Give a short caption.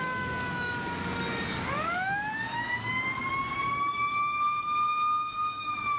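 Fire engine siren on a responding fire truck.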